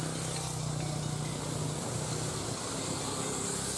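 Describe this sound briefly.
Road traffic crossing the bridge close by.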